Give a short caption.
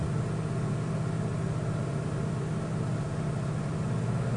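Steady low electrical-sounding hum with a faint hiss: the call's background noise floor, unchanging throughout.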